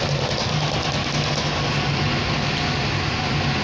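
Puppies' claws clicking rapidly on a hardwood floor for about the first second and a half, over a steady low hum.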